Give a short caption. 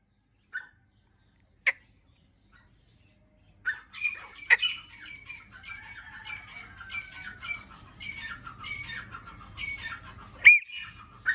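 Grey francolin calling.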